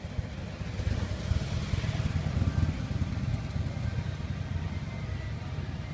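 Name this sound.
motorcycle engine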